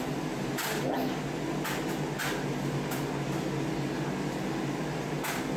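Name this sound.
object handling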